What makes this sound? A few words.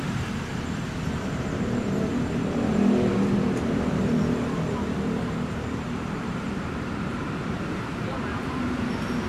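road traffic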